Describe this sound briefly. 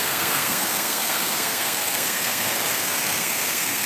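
Waterfall pouring.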